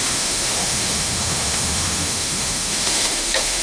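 Meat sizzling on a hot grill with flames flaring up, a steady hiss throughout. A single sharp click sounds about three and a half seconds in.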